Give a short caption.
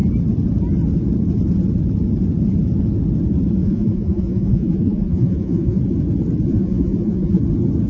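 Steady low rumble inside the cabin of a Boeing 737-800 as it rolls along the ground, its CFM56 engines running at an even, low thrust with no spool-up.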